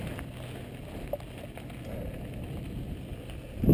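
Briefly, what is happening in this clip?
Mountain bike rolling down a dirt singletrack, heard from a helmet camera: a steady low rumble of tyres on dirt and wind on the microphone, with a few sharp clicks and rattles from the bike.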